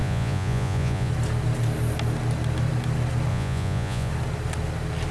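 A steady low machine hum, with a few faint scattered clicks over it.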